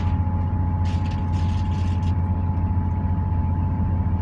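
Cabin running noise of a Hitachi Class 800 electro-diesel train under diesel power: a steady low rumble of the underfloor engines and wheels on the rails, with a thin steady whine above it. A few short rattles come through about a second in.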